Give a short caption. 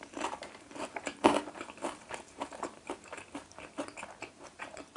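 Close-miked crunching bites and chewing of crispy fried chicken drumsticks.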